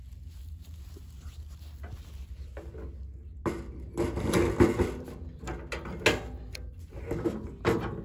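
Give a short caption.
Knocks, clunks and scrapes of a go-kart wheel being handled, slid off and back onto its front spindle, a series of separate knocks with quieter gaps between.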